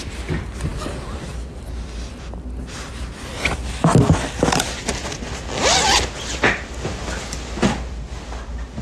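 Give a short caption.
A zipper being run and a padded nylon jacket rustling, among scattered knocks and rustles of handling.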